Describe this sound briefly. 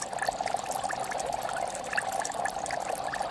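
Steady bubbling and trickling of aquarium water, full of small crackles.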